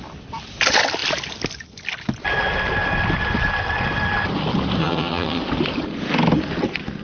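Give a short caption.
Water splashing and sloshing around a fishing kayak, with sharp knocks of handling on the hull.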